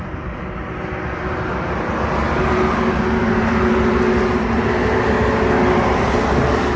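Steady mechanical drone of motor-vehicle running noise with a low hum, growing louder over the first few seconds and then holding steady.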